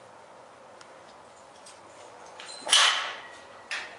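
A horse, a mare being bridled, blows out hard through her nostrils once, about three seconds in; the noise dies away over about half a second. A short click follows just before the end.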